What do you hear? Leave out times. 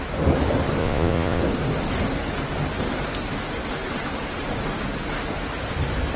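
Steady, heavy rain falling, with low rolling thunder underneath.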